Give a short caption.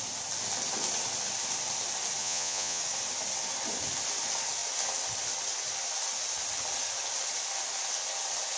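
Chopped spinach and spring onion greens sizzling in hot oil in a kadhai.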